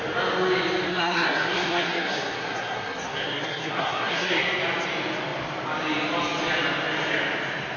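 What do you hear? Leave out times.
Indistinct chatter of many voices in a large hall, quieter and more distant than close speech.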